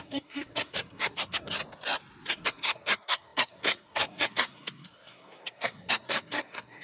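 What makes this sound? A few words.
scraping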